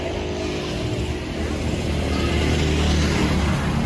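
Distant motorcycle engine running, a low hum with a broad rush that grows louder about two and a half seconds in.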